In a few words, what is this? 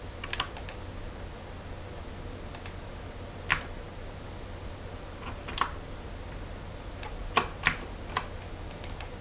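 computer keyboard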